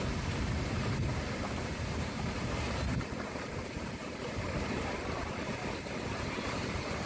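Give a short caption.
Steady rushing, splashing water from the Merlion statue's fountain jet pouring into the bay.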